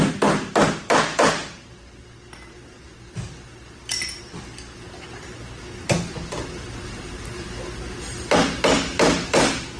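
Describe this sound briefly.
Hammer strikes on the van's sheet-metal body during frame-pull repair: a quick run of about seven blows, a shorter run of four, and a brief ringing clank.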